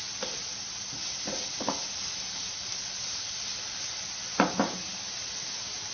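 Chopped carrots, green beans, onion and green chillies sizzling in hot oil in a pan, with a spatula scraping through them in a few short strokes, two close together about four and a half seconds in.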